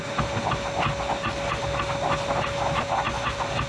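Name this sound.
sheet pan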